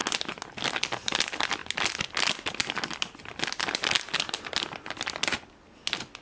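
Plastic slime packet crinkling in the hands as the keyboard-cleaning gel is squeezed out of it. The dense crinkling thins out about five and a half seconds in, with a few last crackles near the end.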